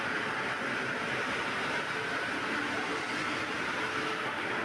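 A train running at a railway station: a steady, unbroken noise with a faint hum underneath.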